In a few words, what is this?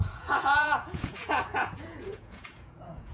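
people shouting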